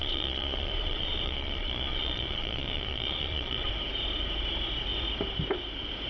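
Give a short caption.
Steady chorus of late-summer insects such as crickets or katydids, a high, evenly pulsing trill.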